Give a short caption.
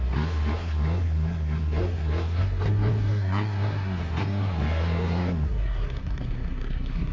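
Peugeot 106 petrol car engine heard from inside the cabin while it drives a muddy off-road track. The revs climb and drop back several times.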